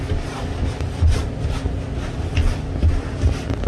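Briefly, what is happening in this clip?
Soft footsteps on hallway carpet and the rustle of a toddler's puffy snowsuit as he walks, with irregular low thumps.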